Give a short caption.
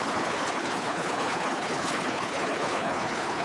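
Steady, even rushing noise that holds the same level throughout, with no separate knocks, clicks or voices in it.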